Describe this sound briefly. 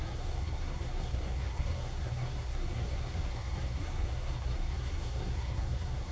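Mercedes-Benz O-500MA articulated bus's diesel engine running with a holed exhaust, a steady low rumble.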